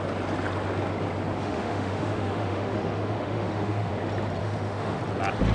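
Steady rush of surf washing over the rocks, with the boat's engine running low underneath. A brief click at the start and a low thump near the end.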